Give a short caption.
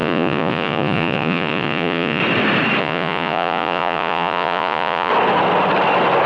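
Jet aircraft engines running at high power for catapult launches on a carrier flight deck: a loud, steady rush with a faint high whine that comes and goes.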